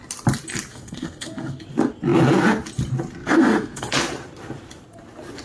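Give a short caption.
Plastic wrapping crinkling as it is peeled off a handbag's strap, with scattered clicks and rustles from handling the bag.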